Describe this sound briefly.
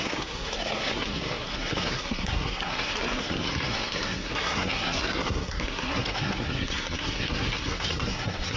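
Mountain bike riding down a trail at speed: tyres rolling over the dirt, the bike rattling and knocking over bumps, and wind buffeting the microphone.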